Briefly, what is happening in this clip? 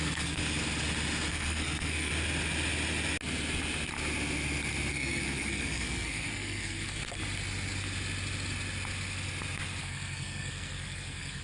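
Light aircraft's piston engine and propeller, heard from inside the cockpit with a rush of air over the airframe during aerobatics.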